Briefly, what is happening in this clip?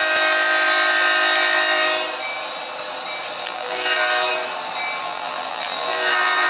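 Model diesel locomotive's sound-system horn blowing the grade-crossing pattern: two long blasts, a short one and a final long one, a multi-note chord. After it, the steady rumble of the train's wheels as the freight cars roll past on the track.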